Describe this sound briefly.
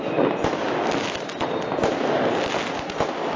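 Many fireworks rockets and firecrackers going off all around at once: a dense, unbroken crackle of overlapping bangs with no gaps.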